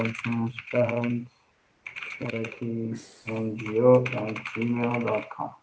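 Typing on a computer keyboard, a run of light clicks under a man's voice speaking in short stretches.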